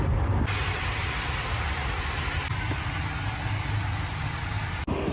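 Steady low outdoor rumble with an even hiss over it, broken briefly about four and a half seconds in.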